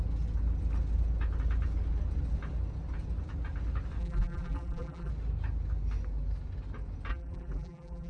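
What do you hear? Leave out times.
Shuttle bus running, heard from inside the cabin: a steady low rumble with scattered light rattles and clicks.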